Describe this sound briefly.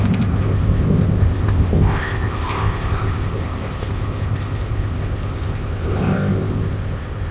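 Engine and road noise heard from inside the red Thonglor passenger bus while it is moving. The engine note rises and falls several times as the bus pulls away and slows, over a constant rumble and a faint steady whine.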